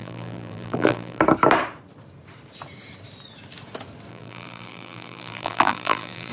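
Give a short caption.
Wood and hand tools being handled on a timber beam while it is marked out: short knocks, taps and scrapes at irregular intervals as boards, a pen, a metal square and a marking tool are set against the wood, with quiet between.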